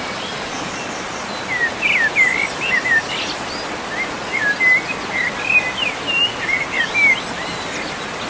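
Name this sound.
bird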